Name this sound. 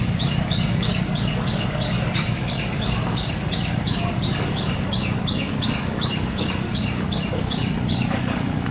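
bird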